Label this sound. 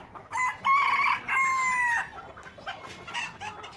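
rooster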